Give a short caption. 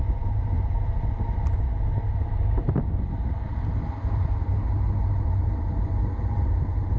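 Steady wind rushing and buffeting over a bicycle-mounted action camera's microphone on a fast road-bike descent, heavy and low, with a few sharp ticks scattered through it.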